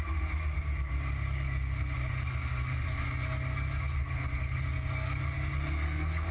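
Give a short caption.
Motorcycle engine heard from a camera mounted on the bike while it laps a race track, its pitch falling as the rider eases off for corners and rising again as he accelerates out, several times over. A heavy steady rumble of wind on the microphone lies under it.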